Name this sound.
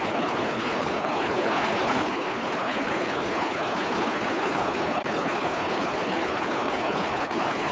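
river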